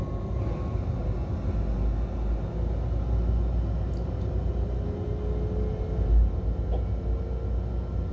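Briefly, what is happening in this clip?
Steady low rumble of a Siemens Vectron (class 193) electric locomotive running slowly, heard from inside its cab.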